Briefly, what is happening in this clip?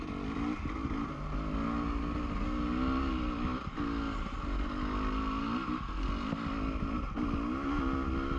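Dirt bike engine under load, revving up and falling back over and over as the throttle is worked on and off.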